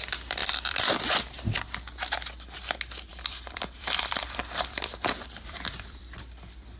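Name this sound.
card pack wrapper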